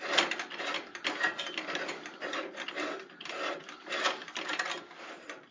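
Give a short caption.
A 1-pound propane cylinder being screwed by hand into a portable gas grill's regulator.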